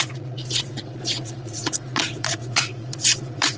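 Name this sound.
trading cards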